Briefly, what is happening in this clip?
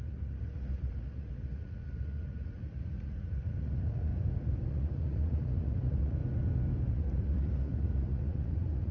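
Cabin noise of a jet airliner rolling on the ground after landing: a steady low rumble of engines and wheels, with a faint high whine that comes and goes.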